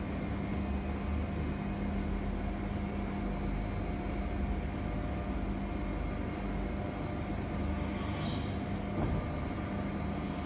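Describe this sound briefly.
Hydraulic press brake's pump motor running with a steady hum over a low rumble, with two short hisses well apart.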